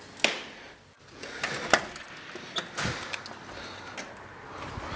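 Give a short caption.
Scattered knocks, clicks and rustling from someone walking with a handheld camera and opening a door.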